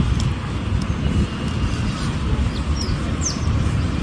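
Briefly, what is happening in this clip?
Open-air ambience dominated by a steady low rumble that rises and falls, with a few faint high chirps over it.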